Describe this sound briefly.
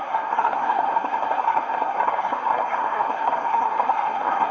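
Bachmann Class 37 model's DCC sound decoder playing a recorded English Electric diesel engine through the model's small onboard speaker as the locomotive runs.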